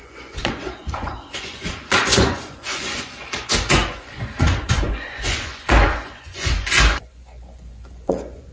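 Carpet pad being ripped up off a wooden subfloor by hand: a busy run of tearing, scraping and thudding noises, then a few separate sharp clicks near the end.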